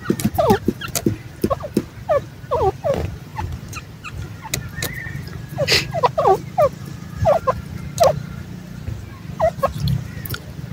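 Francolin giving soft, short clucking calls, quick falling notes in small bunches, with scattered faint clicks between them.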